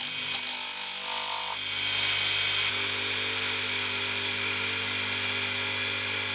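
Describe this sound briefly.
An electric disc sander grinds a wooden machete sheath with a loud rasping hiss, broken by a few short gaps.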